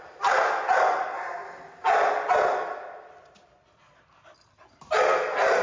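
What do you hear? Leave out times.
Pit bull barking: about ten loud barks, mostly in quick pairs.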